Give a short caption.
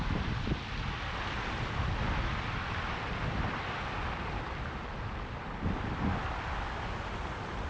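Wind rumbling on the microphone over a steady rush of splashing fountain water and passing street traffic.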